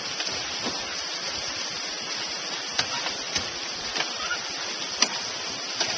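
Steady splashing hiss of a stream of water pouring off a pier into the water below, with a few sharp clicks in the second half. No engine is heard: the outboard motor has stalled.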